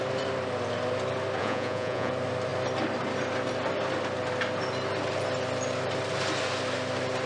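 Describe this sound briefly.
Hitachi Kiesel KMC520 high-reach demolition excavator working: a steady engine drone with a hydraulic whine of a few held tones that waver slightly, over scattered crunching and clatter of broken concrete.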